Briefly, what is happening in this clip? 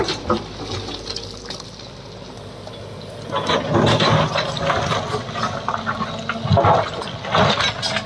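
A JCB tracked excavator digging into a rocky slope.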